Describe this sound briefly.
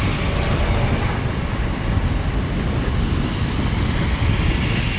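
Wind buffeting the microphone over a steady low rumble.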